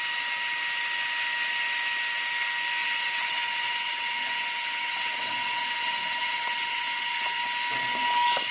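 Marlin electric boat pump running steadily with a high whine and hiss as it inflates the PVC boat's tube, with a few light clicks near the end.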